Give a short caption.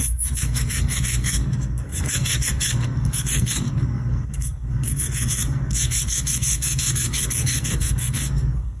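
Hand nail file scraping back and forth across an artificial gel nail extension to shape it, in quick runs of strokes with short pauses. A steady low hum runs underneath.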